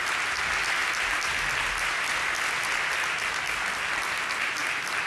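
Audience applauding steadily in a large hall after a speech, many hands clapping at once.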